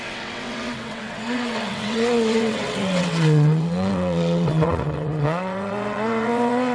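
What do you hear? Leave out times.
Renault Clio rally car passing at speed: the engine note drops as it slows and shifts down, loudest as it goes by.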